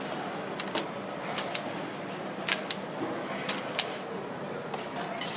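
Sharp clicks and clacks of motorcycle parts being handled and fitted, over a steady assembly-line background. Near the end an electric power screwdriver starts up with a steady high whine.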